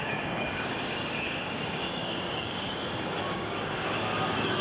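A steady, even background rumble with no distinct knocks or clicks.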